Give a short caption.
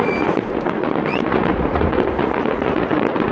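Fireworks barrage: a continuous run of overlapping bangs and crackles as many shells burst in quick succession, with no pause.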